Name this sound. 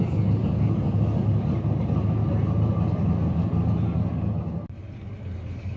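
car engine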